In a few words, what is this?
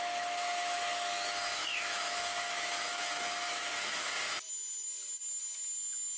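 electric motor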